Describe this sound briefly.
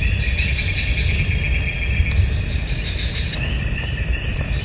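Night insect chorus of crickets.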